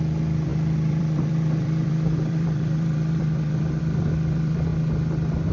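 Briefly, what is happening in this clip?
Small engine running steadily with an even hum.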